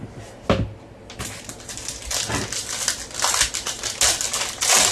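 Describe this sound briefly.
Foil wrapper of a trading-card pack torn open and crinkled by hand: a stretch of crackling rips.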